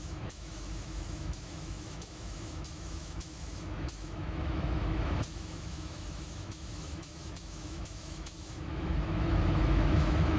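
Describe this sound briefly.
Gravity-feed paint spray gun hissing as compressed air atomises the paint, triggered in several long passes with short breaks between them, over a steady low hum.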